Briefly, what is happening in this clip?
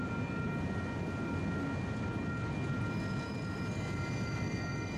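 Autorack freight cars of a passing freight train rolling by steadily, with the wheels squealing in several steady high tones over the rumble of the cars.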